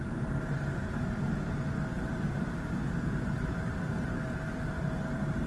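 Distant Boeing 787-9 airliner's jet engines running as it rolls along the runway: a steady low rumble with a faint steady whine.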